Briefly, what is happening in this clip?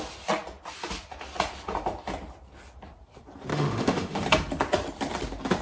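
Savannah cat clawing a corrugated cardboard scratcher.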